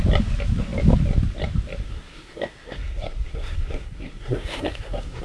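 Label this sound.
pig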